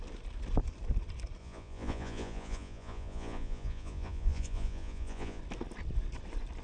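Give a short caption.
Gravel bike rolling along a dirt forest trail: tyres on dirt, with frequent short knocks and rattles as it rides over bumps, over a steady deep rumble.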